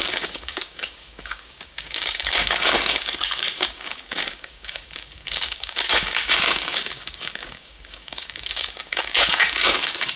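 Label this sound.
card pack wrapper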